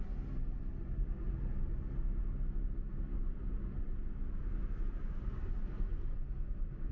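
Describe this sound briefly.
Steady drone of a car's engine and tyre rumble heard from inside the cabin while cruising on a highway, the engine note holding level without revving up or down.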